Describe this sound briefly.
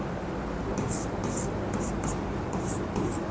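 Writing strokes.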